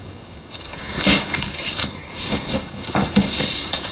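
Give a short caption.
Pokémon trading cards handled by hand: cards flicked through and squared into a stack, with light rustles and taps.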